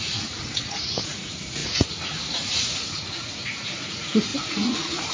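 Tap water running steadily, with a few light clinks of a metal saucepan.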